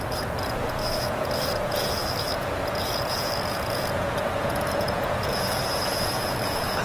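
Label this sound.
insects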